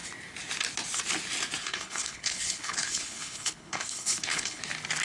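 A sheet of paper crinkling and crackling as it is folded and creased by hand, with irregular sharp crackles.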